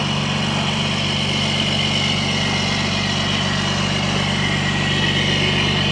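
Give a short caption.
The 5.9-litre Cummins straight-six diesel of a 1998 Blue Bird TC/2000 school bus idling steadily.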